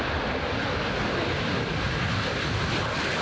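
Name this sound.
jet engine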